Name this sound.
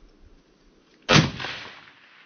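rifle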